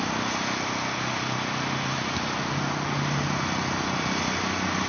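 Steady outdoor background noise: an even hiss with no distinct events, briefly dropping out just before the end.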